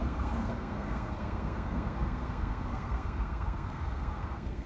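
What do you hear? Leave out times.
Police car sirens sounding in short rising and falling whoops.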